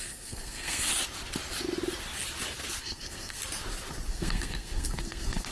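Footsteps on a dirt road: a walker's steady steps, faint through the middle and growing clearer and louder again near the end. A brief low buzz sounds about one and a half seconds in.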